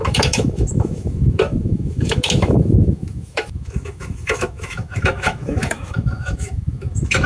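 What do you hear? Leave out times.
A Predator 301cc single-cylinder engine running at a steady speed.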